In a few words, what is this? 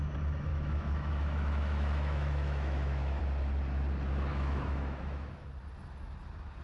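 truck engine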